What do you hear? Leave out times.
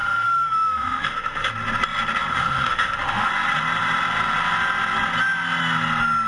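Porsche 914 race car's engine heard loud from inside the cockpit at speed, its pitch falling and rising over and over as the revs drop and climb through the corners.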